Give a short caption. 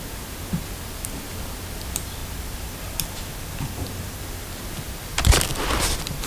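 Computer mouse clicks: a few faint, scattered clicks.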